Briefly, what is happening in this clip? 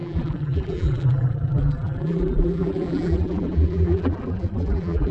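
Dirt bike engine running close to the microphone as the bike rides, its note rising and falling with the throttle.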